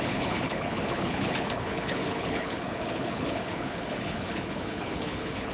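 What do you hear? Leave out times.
Xerox Versant 2100 production press running a print job of #10 envelopes, feeding them through to the stacker: a steady mechanical whir with a hum and many quick clicks.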